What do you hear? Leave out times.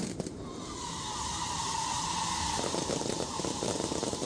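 Daytime fireworks.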